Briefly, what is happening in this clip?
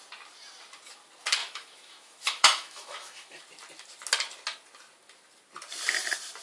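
Puppy eating from a plastic food bowl, the bowl knocking and scraping against the crate's wire floor: a few sharp clacks and two longer stretches of scraping as it chases the last bits of food.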